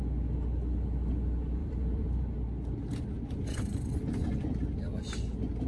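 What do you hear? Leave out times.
Lorry engine and road rumble heard inside the cab on a cracked, patched road: a steady low drone with scattered short rattles and knocks.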